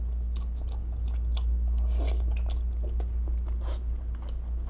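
A person chewing mouthfuls of thick, chewy liangpi cold noodles, with scattered small clicks, over a steady low hum.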